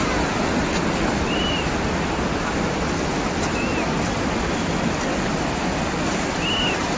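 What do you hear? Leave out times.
Steady noise of sea surf breaking on a beach, with three short, faint chirps on top.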